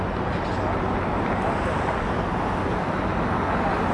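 Steady low engine rumble over constant street noise, with no distinct events.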